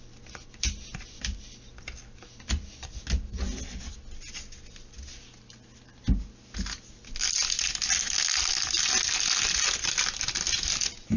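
Foil card-pack wrappers crinkling and tearing as football card packs are ripped open, a dense crackle that starts about seven and a half seconds in. Before it, faint clicks and taps of cards being handled.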